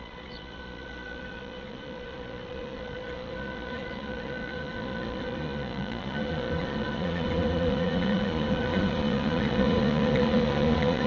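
A railway locomotive approaching, its engine hum and steady whine growing louder throughout.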